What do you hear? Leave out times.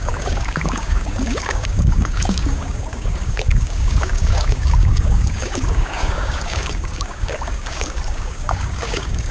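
Kayak paddling: the paddle dipping and splashing in the water with scattered drips and small knocks, over a low rumble of wind on the microphone.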